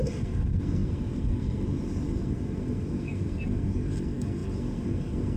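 Steady low background hum, with a couple of small clicks near the start and a few faint ticks later on.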